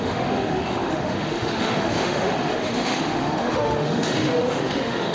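Buffet dining room ambience: a steady din of voices and kitchen noise, with a few light clinks of dishes and cutlery.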